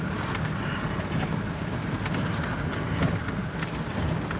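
Steady engine and road rumble heard from inside a vehicle's cabin as it drives slowly over a rough dirt track, with a few light rattles and clicks.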